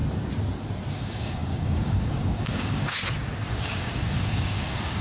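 Crickets trilling steadily in a high, unbroken tone over a low rumble. A faint click comes a little under three seconds in, followed by a louder, short sharp click.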